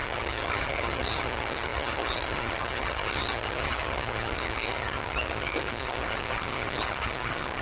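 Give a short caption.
River water rushing steadily past a rock shelf.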